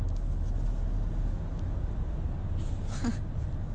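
Steady low rumble of a moving car heard from inside the cabin. About two and a half seconds in there is a brief falling vocal sound.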